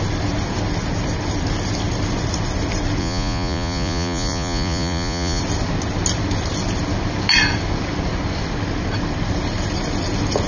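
Spiral whisk stirring melting butter and mustard in a stainless steel bowl over a water bath, with soft scraping and two sharp metal clinks of the whisk against the bowl, the louder one about seven seconds in.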